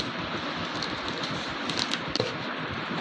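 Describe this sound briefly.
Cardboard carton being slit open along its packing tape and handled: scattered scratches and clicks over a steady background hiss.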